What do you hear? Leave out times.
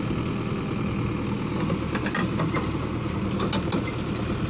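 JCB 3DX backhoe loader's diesel engine running steadily while the backhoe digs soil and swings a loaded bucket.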